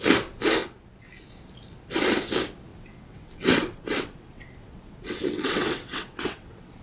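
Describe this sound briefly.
A person slurping cold soba noodles.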